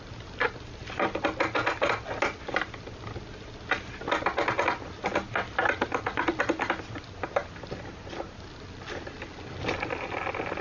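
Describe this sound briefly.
Bursts of rapid clicking from a wrench tightening the axle nut that holds a new skateboard wheel on its truck axle.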